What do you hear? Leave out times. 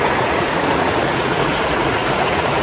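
Shallow mountain stream running over rocks.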